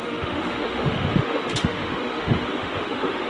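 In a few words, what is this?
scissors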